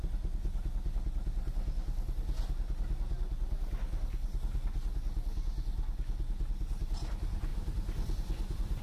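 Russell steam traction engine running, its engine beating fast and evenly, about seven beats a second.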